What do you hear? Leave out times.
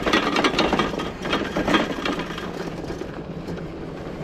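Gotrax Tundra fat-tire electric bike rolling over a rocky dirt trail and gravel: tires crunching over stones, with the bike and its add-on rack rattling over bumps.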